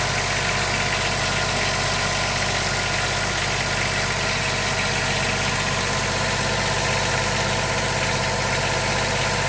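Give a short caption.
Wacker Neuson light-tower generator running steadily, engine and alternator at an even pitch that does not change.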